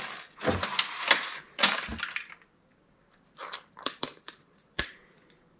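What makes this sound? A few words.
cordless drill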